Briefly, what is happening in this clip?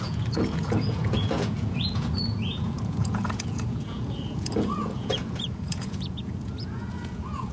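Ducklings peeping: many short, high peeps scattered throughout.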